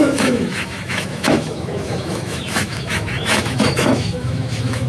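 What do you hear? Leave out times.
Kitchen knife chopping banana heart on a cutting board.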